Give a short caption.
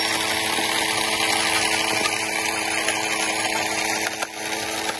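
Steady whir of small electric motors from a radio-controlled CAT 950M scale-model wheel loader and a belt-driven model conveyor running, with a few short clicks and clatter from gravel tipping out of the loader's bucket.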